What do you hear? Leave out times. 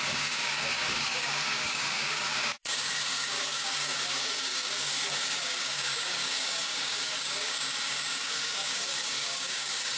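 Steady hiss of steam escaping from low down at the front of a stationary SECR H-class 0-4-4T steam tank locomotive.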